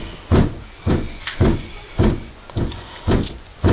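HP TouchPad's speaker stuck in a glitch during video playback, repeating a short garbled burst of sound just under twice a second. The sound is part of a playback fault that also scrambles the screen.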